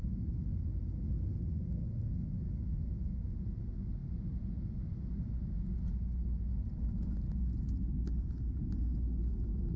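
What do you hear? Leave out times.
Cabin noise inside a Boeing 737-800 as it lands.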